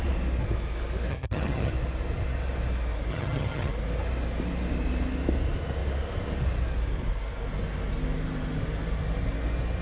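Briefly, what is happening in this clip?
Jeep Wrangler JL driving slowly over a rough dirt trail: a steady low rumble of engine and tyres on the dirt.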